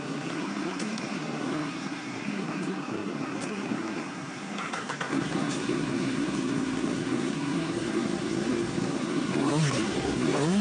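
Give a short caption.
2015 Yamaha XJR1300C's air-cooled inline-four, breathing through an Akrapovič aftermarket muffler, fires up and runs at an uneven idle.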